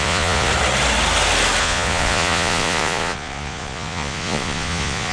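Off-road 4x4's engine running hard with a loud rushing noise over it. About halfway through, the sound changes abruptly to a steadier, slightly quieter engine drone.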